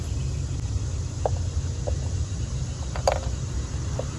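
Pry tool working at the plastic PCV cover on a BMW B58 engine's valve cover: a few small faint clicks and one sharper snap about three seconds in, over a steady low background rumble.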